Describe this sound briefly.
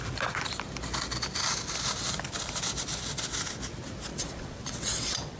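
A knife blade shaving a pressed block of crunchy powder: a run of short, crisp scraping strokes at an uneven pace, with flakes breaking off. A few strokes stand out louder than the rest.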